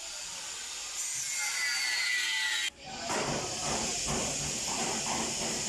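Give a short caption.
Bus body workshop tool noise: rasping, scraping and sanding sounds in several short stretches that change abruptly from one to the next. The loudest stretches are the high hissing ones.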